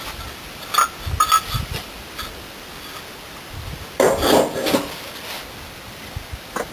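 Kiln firebricks knocking and clinking against each other as they are handled and stacked: a couple of sharp clinks about a second in, then a longer clatter of brick on brick about four seconds in, with a few lighter ticks near the end.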